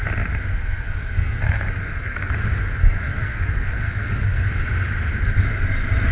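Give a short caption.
Strong wind buffeting a camera microphone.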